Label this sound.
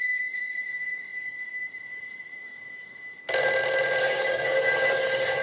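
telephone bell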